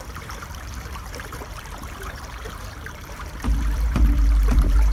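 Small brook trickling over stones and snow, a faint steady babble. About three and a half seconds in, a louder low rumble joins it.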